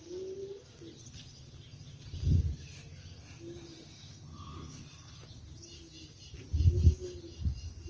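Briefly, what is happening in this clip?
A dove cooing.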